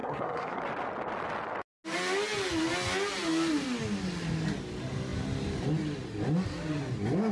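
A rushing noise, cut off by a brief silence about one and a half seconds in, then a Honda sport bike's engine revving hard and repeatedly, its pitch climbing and falling, over the hiss of a rear tyre spinning in a stationary burnout.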